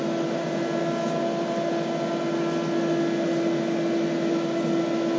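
Mosquito Magnet Patriot Plus trap's fan running with a steady, constant hum during its cooling (evacuation) cycle after the burner has been shut off.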